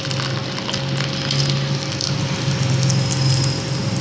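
Lime-curdled milk, whey and soft paneer curds, poured from a steel bowl into a cloth-lined strainer, pattering and trickling softly into the cloth as the whey is drained off.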